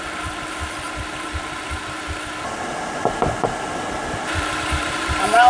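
A car engine idling with a low, even throb, and three short sharp clicks about three and a half seconds in.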